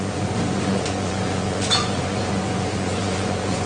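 Steady low mechanical hum with a short click about two seconds in.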